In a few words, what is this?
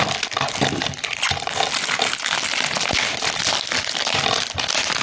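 plastic wrap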